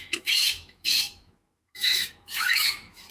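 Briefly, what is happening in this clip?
Cow being milked by hand into a metal bucket.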